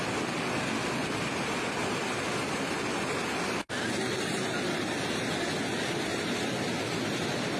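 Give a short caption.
Steady rushing roar of the Trishuli River in flood, running high and fast.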